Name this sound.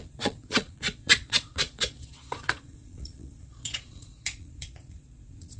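ink pad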